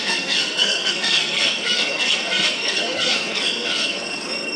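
Animal squeals and chirps, many short high-pitched calls in quick succession that thin out near the end, over a steady high-pitched whine.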